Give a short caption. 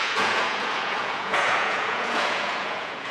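Hockey pucks striking the boards of an ice rink.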